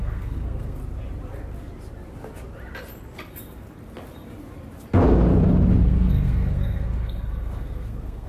Soundscapes > Urban
Hie Shrine,Shichi-Go-San,Tsuri Taiko (RAW)
Late November of 2024, the visit of Hie Shrine in Tokyo. It's a great time cuz I saw the shrine hold the Shichi-go-san and a Japanese wedding at the same time. The recording carried a lot children sound : ) It's noisy but HAPPY.
japan, drum, ambiance, traditional, shrine, asia, background-sound, field-recording, ambience, soundscape, temple, background, cityscape, ambient, oriental, cinematic, tokyo, taiko